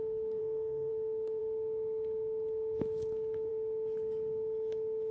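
Sine-wave test tone from a phone's signal-generator app, played through the phone's speaker: one steady, unwavering tone, with a faint click about halfway through. It is the test signal being fed into the op-amp preamp's microphone.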